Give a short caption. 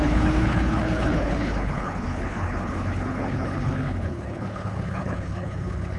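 2013 JLG G9-43A telehandler's diesel engine running and revving as the machine is driven.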